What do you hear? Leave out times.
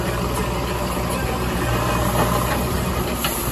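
JCB 3DX backhoe loader's diesel engine running steadily while the backhoe digs soil.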